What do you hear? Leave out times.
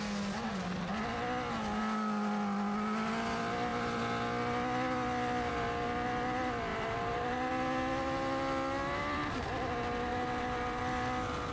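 Racing buggy's engine heard from on board, pulling hard up a dirt road.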